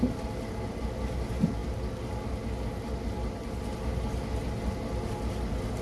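Boat engine idling steadily, with two light knocks, one under half a second in and one about one and a half seconds in.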